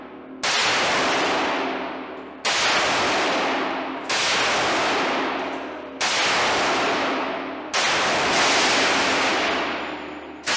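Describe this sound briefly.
Gunfire from 5.56 mm rifles.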